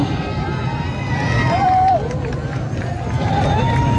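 Crowd of voices shouting and calling out over a general murmur, with a few drawn-out shouts rising above it.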